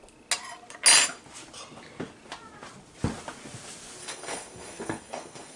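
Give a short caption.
Metal spoon clinking and clattering.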